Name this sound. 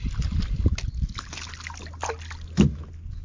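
fish splashing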